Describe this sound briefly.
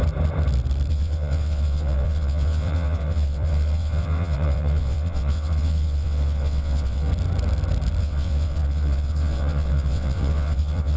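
Radio-controlled model powerboat's engine idling while the boat sits at the landing stage, heard as a steady low rumble through the hull.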